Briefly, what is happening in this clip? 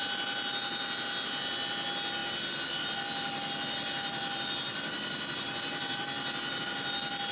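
MH-47 Chinook tandem-rotor helicopter heard from inside its cabin with the rear ramp open: the twin turboshaft engines and rotors running in a steady, loud din, with several high steady whines over it.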